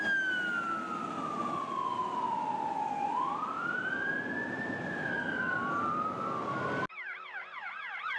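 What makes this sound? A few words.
siren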